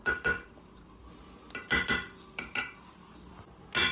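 A metal spoon clinking against metal cookware while spice powder is spooned in: about nine short, sharp clicks with a metallic ring, in small groups of two or three.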